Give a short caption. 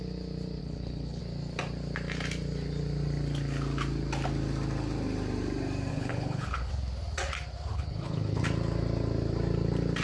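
A motor engine running steadily, its pitch drifting slowly and growing louder.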